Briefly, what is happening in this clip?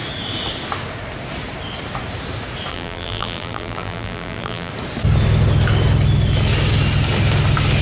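Tropical rainforest ambience: an insect holds one steady high-pitched note, with scattered light clicks and snaps and a few short chirps.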